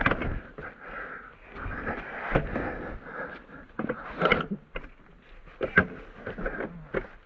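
Mountain bike ridden over a wet, muddy trail: irregular knocks and rattles from the bike over rough ground, with scraping noise between them.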